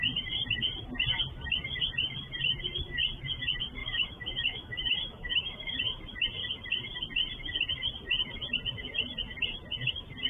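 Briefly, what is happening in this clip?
Night-time chorus of small animals calling.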